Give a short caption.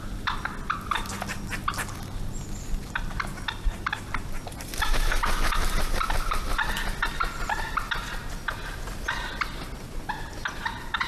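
Wild turkeys calling.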